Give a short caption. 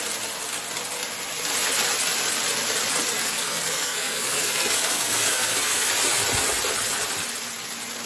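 Upright vacuum cleaner running on carpet and sucking up confetti and glitter.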